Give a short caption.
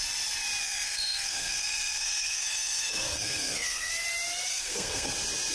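Electric fishing reel's motor whining steadily as it winds in line, its pitch sagging and recovering a few times, with three short high beeps along the way.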